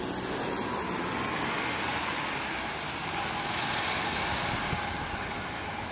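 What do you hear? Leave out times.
NJ Transit NABI 40-SFW city bus idling at the kerb with a steady low drone.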